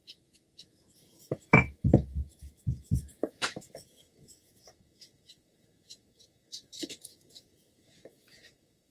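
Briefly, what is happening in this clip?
Ink brush dabbing and stroking on paper in short, soft scratchy ticks.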